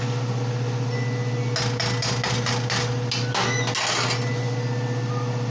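A cooking utensil knocked against the rim of a pot: a quick series of about ten sharp taps over two seconds, ending in a short rattle, over a steady low hum.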